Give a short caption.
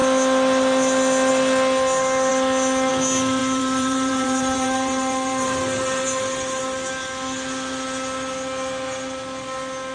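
CNC milling machine's electric spindle whining at one steady pitch while its cutter mills a pocket into a metal plate, with a hiss of cutting noise.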